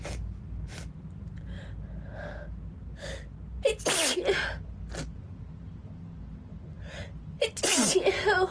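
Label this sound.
sneeze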